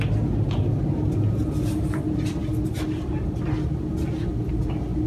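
Footsteps and shuffling in a hallway, heard as scattered short taps over a steady low hum.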